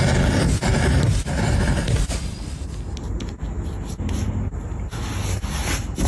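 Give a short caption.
A knife paring (skiving) thin shavings off leather: repeated scraping cuts with sharp clicks as the blade bites.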